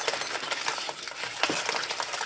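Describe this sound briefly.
A brood of quail chicks: busy high peeping mixed with quick, dense ticks of beaks and feet pecking and scratching on newspaper and straw, going on steadily.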